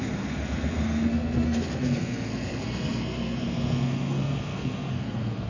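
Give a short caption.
Edinburgh tram, a CAF Urbos 3, approaching along street track with a low electric hum and rolling noise, over steady city traffic.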